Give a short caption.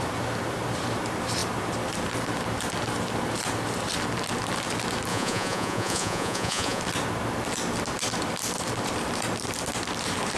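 Paper and sticker sheets being handled: scattered light clicks and taps.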